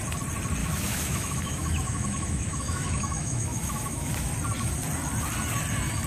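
Outdoor field ambience: wind rumbling on the microphone, under a steady high insect trill and short runs of a rapid pulsing animal call repeating every second or so.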